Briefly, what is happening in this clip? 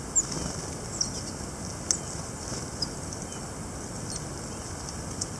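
Short, thin, high call notes of tits, scattered irregularly over a steady low hiss, with a few light clicks.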